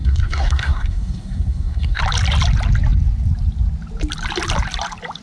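River water splashing and trickling around hands holding a large asp in the shallows, in three short bursts about two seconds apart, over a low steady rumble.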